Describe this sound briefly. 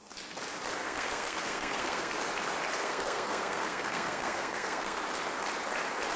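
Audience applauding.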